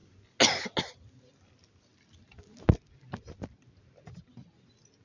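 A person coughing twice close to the phone's microphone, then a sharp knock and a few smaller knocks from the phone being handled.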